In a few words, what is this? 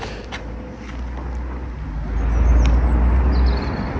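outdoor ambience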